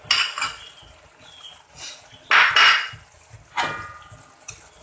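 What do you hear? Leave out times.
A metal spatula scraping and knocking against an aluminium wok as thick curry paste is stirred, with a ringing metallic tone.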